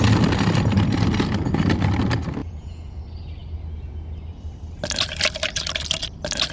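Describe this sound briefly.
Liquid pouring and splashing in three spells.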